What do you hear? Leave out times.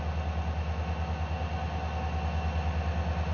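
Freight train's diesel locomotives running with a steady low drone as they approach.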